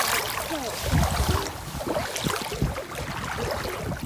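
Legs wading through floodwater: water sloshing and splashing around the boots with each step. A brief low rumble on the phone's microphone about a second in.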